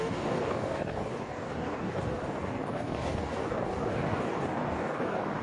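Steady, loud rushing rumble of wind and motion noise on the microphone, with no distinct hoofbeats standing out.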